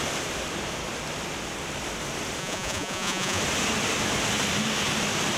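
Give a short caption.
Tropical-storm wind and rain thrashing palm trees.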